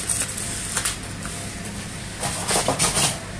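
Handling noise from cardboard packaging and plastic wrap: scattered light taps, clicks and rustles, busiest about two and a half seconds in.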